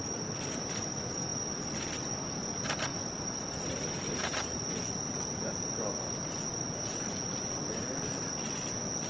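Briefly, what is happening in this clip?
A steady high-pitched whine over a low background hiss, with a few faint clicks.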